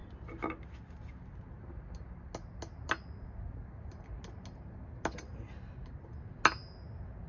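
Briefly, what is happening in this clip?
Small hammer tapping a grease seal into a front wheel hub.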